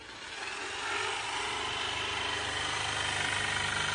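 Corded electric jigsaw switched on and cutting into a wooden board: it starts suddenly, comes up to full speed within the first second, then runs steadily.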